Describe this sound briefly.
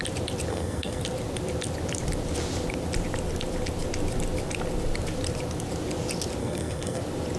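A cat licking and lapping purée from a squeezed treat tube: a busy run of small wet clicks and smacks, over a steady low hum.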